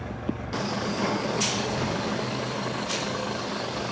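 Large truck's diesel engine idling steadily, with two short hisses of air about a second and a half apart.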